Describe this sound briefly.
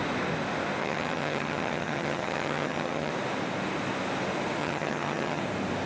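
A Northern Trains Class 156 Super Sprinter diesel multiple unit pulling out of the station and passing close by, its underfloor diesel engines and wheels on the rails making a steady noise.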